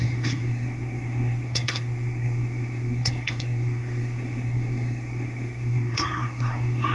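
A handful of faint, sharp clicks and taps of small parts being picked up and handled on a tabletop, the loudest about two-thirds of the way in, over a steady low hum.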